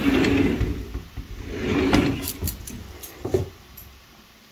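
Pocket door being pulled out of its wall pocket, rolling on its track in two sliding pushes over the first two and a half seconds, then a light knock about three and a half seconds in.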